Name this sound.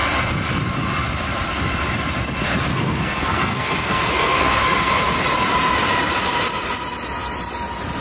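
freight train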